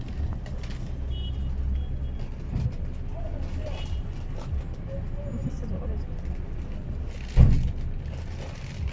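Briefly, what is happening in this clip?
Low steady rumble of a car heard from inside the cabin.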